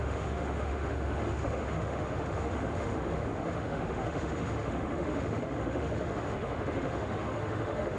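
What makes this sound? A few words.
engine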